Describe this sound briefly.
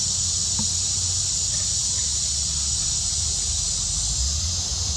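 A steady, high-pitched chorus of insects shrilling without a break, over a low rumble.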